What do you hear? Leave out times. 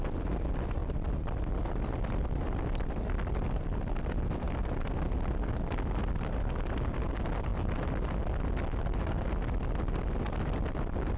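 Wind rushing over the microphone of a moving motorcycle, steady and loud, with the bike's engine running underneath it.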